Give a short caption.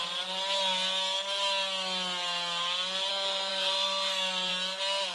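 Oscillating multi-tool running with a dull blade plunge-cutting into hardwood: a steady pitched buzz that dips and wavers as the blade bites.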